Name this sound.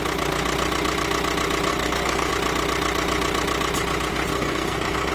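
tractor engine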